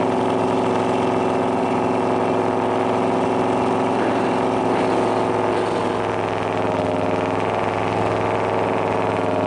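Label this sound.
car engine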